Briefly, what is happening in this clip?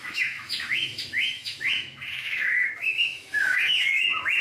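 Chinese hwamei (Garrulax canorus) singing.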